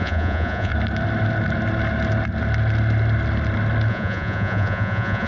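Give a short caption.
Boat motors heard underwater through a GoPro's waterproof housing: a steady low hum with a few held engine tones above it, and faint scattered clicks.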